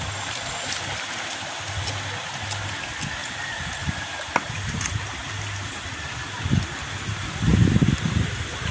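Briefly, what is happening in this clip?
Steady rush of a shallow river running over rocks, with irregular low rumbles and thumps over it.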